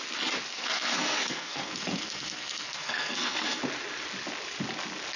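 Two eggs sizzling in a cast-iron skillet: a steady hiss with irregular crackles and pops. The burner is off, and the pan's stored heat keeps frying the bottoms of the eggs.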